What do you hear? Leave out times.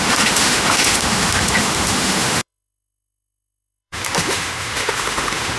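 Shallow creek water running steadily.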